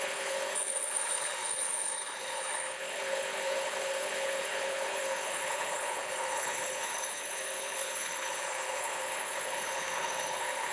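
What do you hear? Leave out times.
Einhell bench grinder running while a rusty hammer head is pressed against its grinding wheel, grinding off rust and metal. A steady grinding noise over the motor's steady whine.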